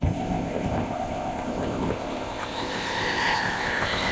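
Mumbai suburban local train running, heard from its open doorway: a steady rumble of wheels on the rails. About halfway in, a high wheel squeal joins it and slowly falls in pitch. The sound cuts out for an instant just after the start.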